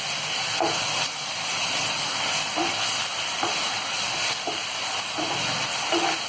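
Ground green chilli, garlic and cumin paste and chopped onion sizzling in hot oil in a frying pan, stirred with a wooden spatula that knocks against the pan now and then, sharpest about half a second in.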